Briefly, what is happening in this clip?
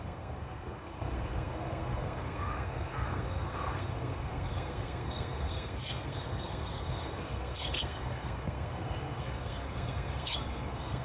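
An insect's steady, pulsing high-pitched trill.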